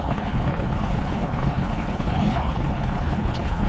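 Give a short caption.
Honda Monkey 125's single-cylinder four-stroke engine running steadily while the bike is ridden.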